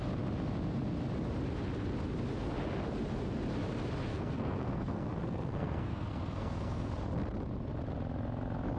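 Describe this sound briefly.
Motorcycle engines running steadily at highway speed, buried under heavy wind rushing over the microphone.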